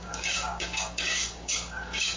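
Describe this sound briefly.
A utensil scraping and knocking against the inside of a steel cooking pot as spaghetti sauce is scraped out into a container.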